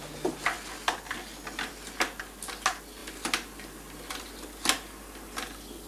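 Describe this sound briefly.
Desk telephone being handled and dialled.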